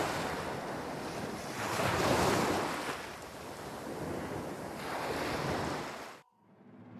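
Sea waves washing ashore in slow swells, with wind on the microphone. The sound cuts off suddenly about a second before the end.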